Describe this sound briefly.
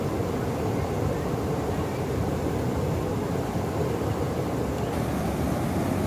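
Waterfall rushing steadily as white water pours over and around boulders in a rocky cascade.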